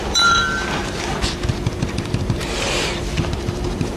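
A paintbrush put into a ceramic pot: one brief clink about a third of a second in that rings for about half a second. Faint light taps and handling sounds follow as a sponge is worked on the table.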